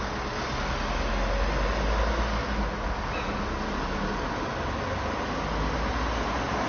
while windows are open, Maribor, Slovenia - owls, night crickets, traffic